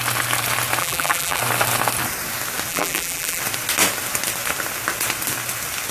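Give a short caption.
Whisked egg frying in a nonstick pan on an electric stovetop: a steady light sizzle with scattered crackling pops.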